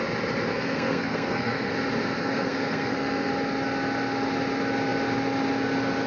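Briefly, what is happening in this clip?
John Deere 9780i CTS combine harvester running as it harvests rice: a steady machine drone with several steady whining tones.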